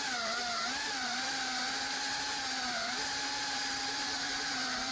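FPV quadcopter's motors and propellers whining loudly, recorded on the drone itself. The buzzing pitch holds fairly steady, dipping and recovering slightly a few times as the throttle changes.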